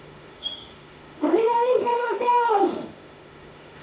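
A young boy's high-pitched voice: a run of drawn-out syllables that swoop up and down in pitch, lasting about a second and a half in the middle.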